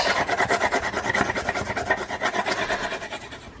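Multi-coloured pencil scribbling quickly back and forth on absorbent book-page paper glued to a playing card, a fast run of rasping strokes that fades out near the end.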